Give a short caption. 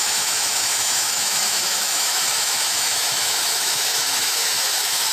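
Inflatable life raft's compressed-gas inflation system hissing loudly and steadily as the raft finishes inflating.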